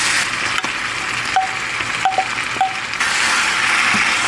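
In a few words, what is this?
frying food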